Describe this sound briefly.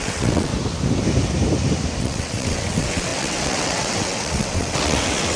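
Sea waves breaking and washing up the shore, with wind buffeting the microphone in gusts.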